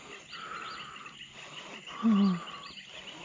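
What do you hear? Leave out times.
Animal calls.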